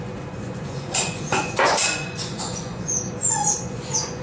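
A dog whimpering: several short, high, thin whines in the second half. Before them come a few brief sharp rustles and taps, as cotton warp threads are handled and knotted.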